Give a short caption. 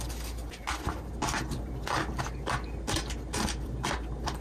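Diced raw kohlrabi cubes being tossed with salt in a plastic tub, giving a string of about a dozen light, irregular clacks and knocks as the cubes tumble against each other and the tub.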